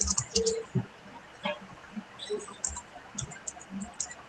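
Computer keyboard being typed on: a quick run of keystrokes at the start, then scattered single keys, all faint.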